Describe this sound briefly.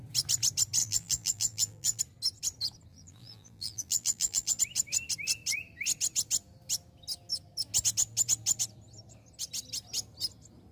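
Young male Van Hasselt's sunbird (kolibri wulung) singing.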